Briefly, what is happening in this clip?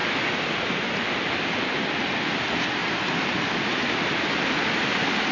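Steady rushing noise of a river in heavy flood, an even, unbroken sound of fast-moving water.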